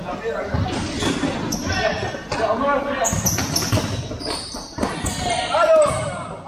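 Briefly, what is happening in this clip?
Futsal ball being kicked and bouncing on a tiled indoor court, many sharp knocks scattered through the play, echoing in a large hall. Players' shouts and calls mix in.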